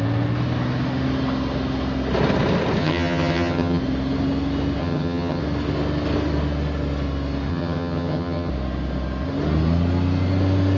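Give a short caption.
Side-by-side UTV engine running as it drives along a dirt track.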